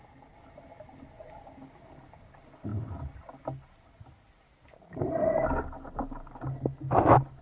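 Water sloshing and bubbling around a speargun-mounted camera moving at and just under the sea surface, faint at first, then in irregular gushes, with the loudest splash near the end.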